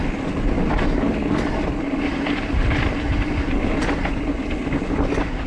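Mountain bike rolling along a dirt trail: tyre rumble over the ground with a steady buzz underneath and scattered clicks and rattles from the bike.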